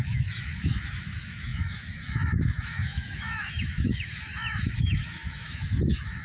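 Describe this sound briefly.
Birds chirping and calling without a break, with irregular low thumps and rumbles under them.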